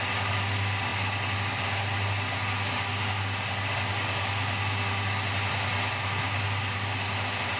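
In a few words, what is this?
milling machine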